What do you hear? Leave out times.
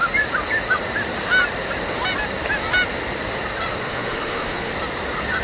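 Many short bird calls coming in loose clusters, over a steady high-pitched insect drone.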